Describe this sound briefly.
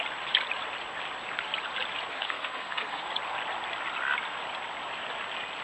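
Shallow stream running over stones: a steady babbling trickle with small splashes.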